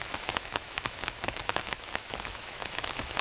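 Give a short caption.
Heavy rain falling steadily on a tent and tarp, a dense spatter of drop impacts with no let-up.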